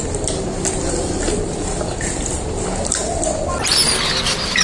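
A person chewing a mouthful of food eaten by hand, with small wet mouth sounds and faint clicks over low steady room noise.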